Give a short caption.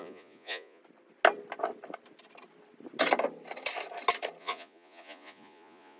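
Steel tie-down chains clinking and clanking in irregular bursts as they are worked tight over a tractor on a trailer deck.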